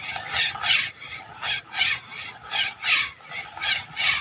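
Spinning reel being cranked to retrieve a cast lure, a rhythmic whirring that comes about three times a second with each turn of the handle.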